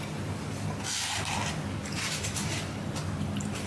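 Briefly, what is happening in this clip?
Paper fast-food bag and wrappers rustling and crinkling as food is handled.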